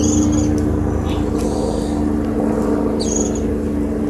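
Outdoor ambience with wind rumbling on the microphone over a steady low hum, and a few short, high bird chirps.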